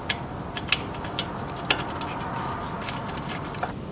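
A few faint, short metallic clicks from the carburetor bowl nut of a John Deere 50 tractor being threaded back on by hand after a new gasket is fitted, over low steady background noise.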